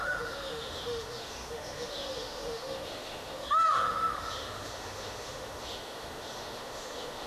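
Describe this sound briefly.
Small birds chirping throughout.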